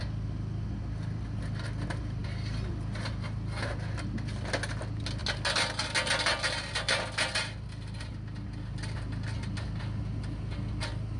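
Metal clinking and scraping of a wire grill basket being worked against a stainless-steel serving tray, with a burst of louder rattling about five to seven seconds in.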